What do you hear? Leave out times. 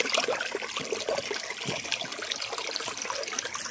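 Water trickling, a steady hiss dotted with small clicks and ticks, slowly growing fainter.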